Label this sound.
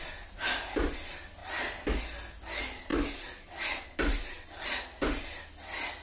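jump landings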